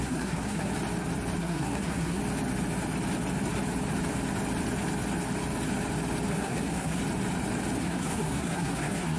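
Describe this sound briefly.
Bizon Rekord Z058 combine harvester running steadily while cutting grain.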